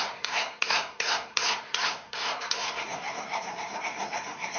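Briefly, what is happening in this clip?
Hand filing the eye of a steel hammer head with a round file.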